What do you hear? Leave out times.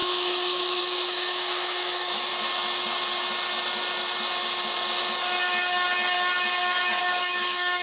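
Carbide 3D router spindle on a Shapeoko CNC machine running at full speed with a steady high whine, its bit milling parts out of an acrylic sheet.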